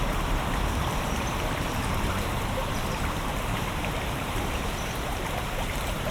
Kuldīga, evening ambience
Little water channel at the church.